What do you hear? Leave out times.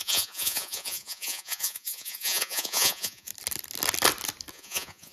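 Foil Pokémon booster pack wrapper being torn open by hand and crinkled as it is pulled apart.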